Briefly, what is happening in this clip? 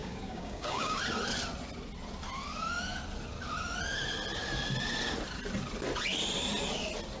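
Remo Hobby Dinosaurs Master 5 RC monster truck's brushless motor on 3S, whining up and down in pitch through repeated bursts of throttle.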